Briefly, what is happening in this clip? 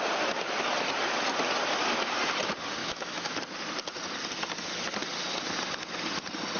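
Ride-on live-steam Shay locomotive and cars running along the track: a steady, loud rushing rumble of wheels on rail, with frequent irregular clicks as the wheels pass over rail joints.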